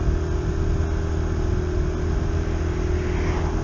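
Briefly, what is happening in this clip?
Honda Super Cub C125's 125 cc air-cooled single-cylinder four-stroke engine running steadily at cruising speed, with wind noise from riding.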